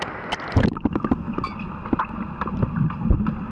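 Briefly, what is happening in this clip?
Underwater pool sound during an underwater hockey game: a steady muffled water noise with frequent sharp clicks and knocks from sticks and the puck on the tiled pool bottom.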